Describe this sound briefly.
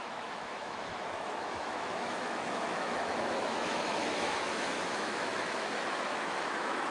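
Road traffic noise as a double-decker bus passes close by.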